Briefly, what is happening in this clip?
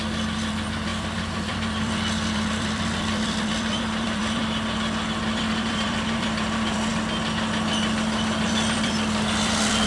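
Heavy diesel engines running with a steady low drone.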